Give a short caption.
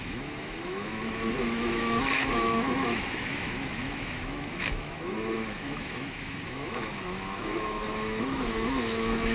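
Race jet ski engine running hard, its pitch wavering up and down and dropping out a few times, over a constant hiss of water spray and wind on the onboard camera, with a few sharp knocks.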